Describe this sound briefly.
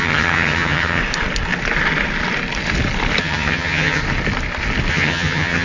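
Wind buffeting the microphone over the steady crunch and rattle of a Specialized Epic 8 EVO mountain bike's tyres rolling on a dry dirt singletrack, with a constant patter of small ticks from grit and the bike's chatter.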